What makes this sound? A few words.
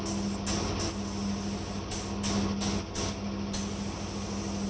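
spray gun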